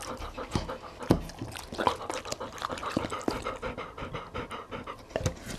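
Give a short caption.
A golden retriever and a Labrador eating spaghetti: many quick wet chewing clicks, smacks and slurps, with panting in between.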